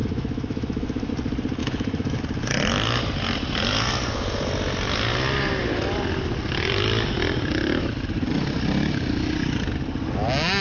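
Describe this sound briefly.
Dirt bike engines running hard, the throttle opening and closing.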